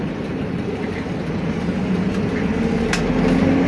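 Mercedes-Benz OF917 medium bus's diesel engine running under way, heard from the driver's cab, its hum rising a little in pitch and loudness in the second half as the bus picks up speed. Two sharp clicks, one near the start and one about three seconds in.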